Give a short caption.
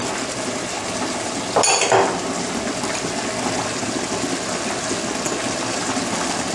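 Minced meat frying with a steady sizzle in a stainless steel pot as chopped onion and diced bell pepper are added and stirred in. A few clinks and knocks of utensils on the pot break through.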